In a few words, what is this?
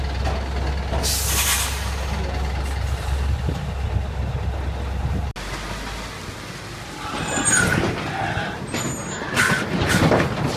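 truck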